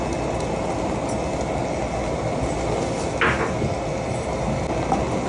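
A steady hiss with a single sharp clink of dishware about halfway through, followed by a softer click.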